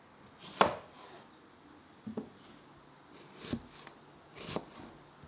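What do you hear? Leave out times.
Chef's knife slicing a whole onion on a plastic cutting board.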